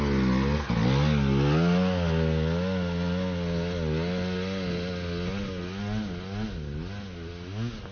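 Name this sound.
motorcycle engine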